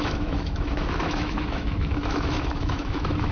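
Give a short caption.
Mountain bike running fast down a rough, dry dirt trail: the tyres and the bike clatter constantly over braking bumps, with rushing noise and a steady hum.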